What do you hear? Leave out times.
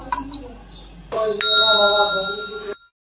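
Metal kitchenware clattering and clinking as a cooked paratha is lifted off the iron tawa onto a plate.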